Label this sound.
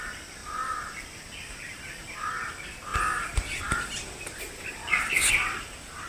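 bird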